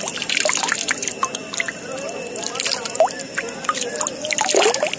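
Small water drips and splashes: a scatter of short, sharp drop sounds, the loudest near the end.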